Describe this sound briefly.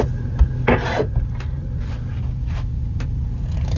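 Kitchen knife slicing through a soft rolled dough log and knocking on the cutting board.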